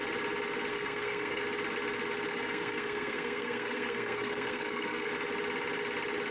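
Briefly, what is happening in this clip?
Steady mechanical whirring hum with a constant tone, unchanging throughout: the running noise of a film projector.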